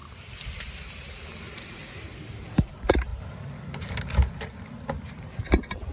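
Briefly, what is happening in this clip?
Knocks, rattles and scrapes as a door is handled and opened.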